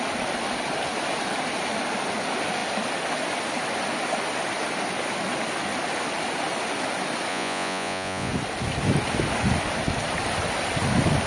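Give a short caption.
Shallow mountain stream rushing steadily over bare rock slabs.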